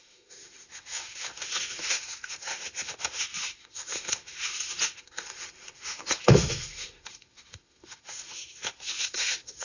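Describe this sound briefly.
Foam darts being pushed into toy dart blasters' plastic barrels and cylinders: scraping and rubbing of foam on plastic with many sharp plastic clicks.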